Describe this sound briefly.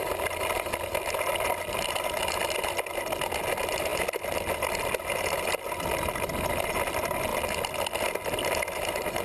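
Mountain bike rolling down a dirt singletrack: a steady rumble of tyres over the trail, mixed with wind noise on the microphone.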